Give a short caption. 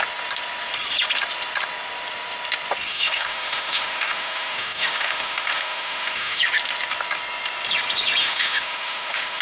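Handling noise of large cardboard sheets being moved and pressed against a window frame: irregular rustling, tapping and knocking.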